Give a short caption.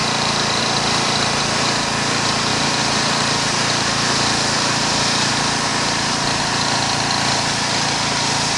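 Pressure washer running steadily, its motor drone mixed with the hiss of the high-pressure water jet striking concrete.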